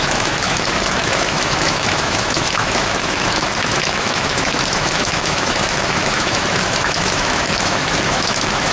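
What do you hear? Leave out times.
Steady rain falling, an even hiss of rainfall with scattered sharper drop ticks.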